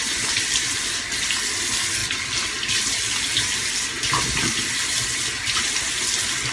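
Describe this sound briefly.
Bathroom sink tap running steadily as a face is washed under it, with a few brief splashes.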